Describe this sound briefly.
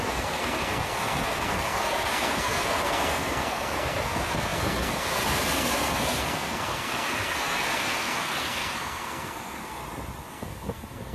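An express train drawn by a WAP-4 electric locomotive passes through the station at speed without stopping.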